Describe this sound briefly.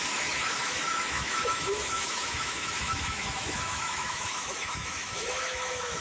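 Motorcycles running on a road, heard on a phone recording made from a moving vehicle alongside them, under a steady rush of wind and road noise.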